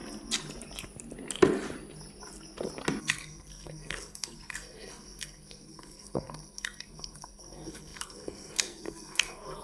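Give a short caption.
A person chewing a mouthful of rice and fried fish, eaten by hand, with soft irregular mouth clicks and smacks.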